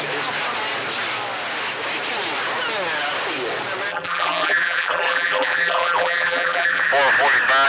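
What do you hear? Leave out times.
Garbled, overlapping voices of distant CB stations coming through the radio's speaker over static, warbling too much to make out words.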